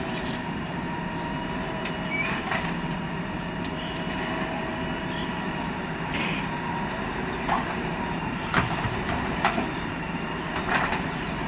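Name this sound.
backhoe loader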